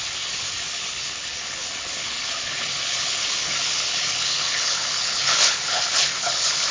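Chopped bacon sizzling in its rendered grease in a frying pan: a steady hiss, with a few crackling pops in the last couple of seconds.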